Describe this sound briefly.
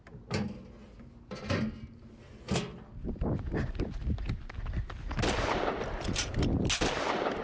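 Nerf foam-dart blasters being fired.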